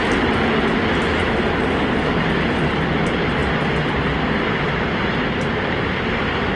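Super Heavy booster's 33 Raptor rocket engines firing at full thrust during ascent: a steady, deep rumbling roar with a faint crackle on top, slowly growing fainter.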